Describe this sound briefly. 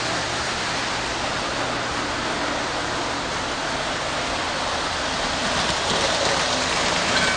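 O gauge model trains running on three-rail track.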